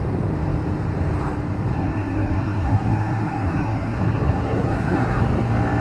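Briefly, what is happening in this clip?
Yamaha Vixion R's 155 cc single-cylinder engine running steadily at cruising speed, with wind rushing over the microphone.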